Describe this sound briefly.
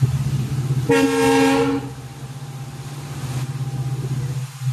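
Steady low hum of a moving express train hauled by a WDP4D diesel locomotive.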